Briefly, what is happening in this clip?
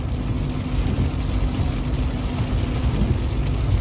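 Steady road and engine noise inside a moving car: a constant low rumble of tyres on the road with a faint engine hum underneath.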